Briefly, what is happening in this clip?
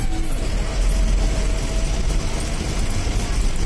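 Steady low rumble of a heavy vehicle's engine and road noise, heard from inside its cab while it drives along.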